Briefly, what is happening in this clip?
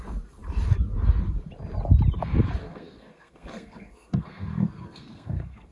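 Lionesses growling as they feed together on a warthog kill, in irregular short low rumbles.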